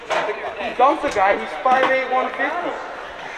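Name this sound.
hockey bench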